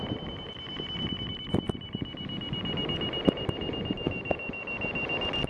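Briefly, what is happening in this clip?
Paragliding variometer beeping in a fast, unbroken stream at one steady high pitch, signalling a strong climb in cloud suck. Wind rushes over the microphone underneath, with a few knocks.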